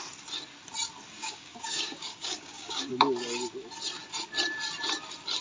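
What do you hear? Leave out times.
Spatula stirring and scraping a spice paste frying in a metal karahi.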